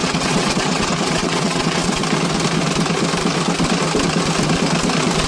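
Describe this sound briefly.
Large crowd applauding and cheering: a dense, steady patter of many hands clapping.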